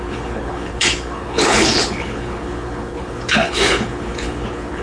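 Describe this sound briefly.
Someone eating soup with rice.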